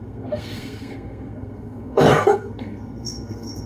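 A woman coughing once, loudly and sharply, about two seconds in, after a faint breath. It comes just after she has drunk a lemon and ginger juice whose aftertaste she calls really bad.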